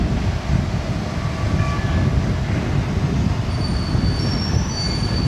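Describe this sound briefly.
Gillig BRT transit bus approaching at low speed with a loud, steady low rumble.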